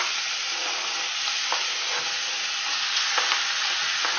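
Cubed raw chicken sizzling steadily as it goes into hot oil with onion and garlic in a stainless steel pan, with a few light knocks as pieces are pushed off a plastic cutting board into the pan.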